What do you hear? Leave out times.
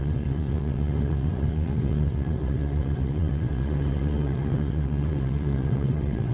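Inside a DR1A diesel multiple unit running at steady speed: a constant low diesel-engine drone mixed with the rumble of wheels on the track, heard through the carriage.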